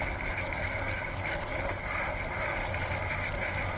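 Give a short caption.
A mountain bike running fast over a leaf-strewn dirt forest track: a steady rush of wind on the bike-mounted microphone over the rumble of the tyres, with scattered small rattles and clicks from the bike.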